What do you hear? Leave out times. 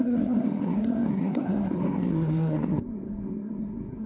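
Sea-Doo RXT-X jet ski engine running under way, its pitch wavering up and down with the throttle, with water and wind rushing against the microphone.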